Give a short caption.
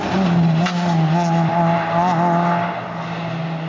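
Fiat Cinquecento rally car's engine at full throttle, rising in pitch through each gear and dropping sharply at every upshift.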